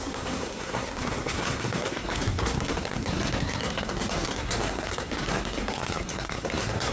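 Steady rain falling, a dense patter of many small drop hits that gets a little louder after the first second or two.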